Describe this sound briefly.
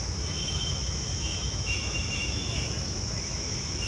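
Steady high-pitched chirring of crickets in the background over a low hum.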